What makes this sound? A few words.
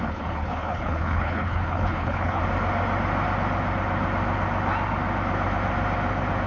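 diesel locomotive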